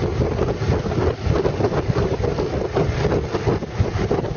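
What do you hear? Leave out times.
Motorcycle engine running at road speed, its pitch drifting up and down a little, under a steady rush of wind on the microphone.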